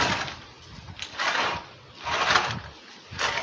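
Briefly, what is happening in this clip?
Wooden scaffold planks being handled: boards sliding and scraping against each other in repeated short swishes.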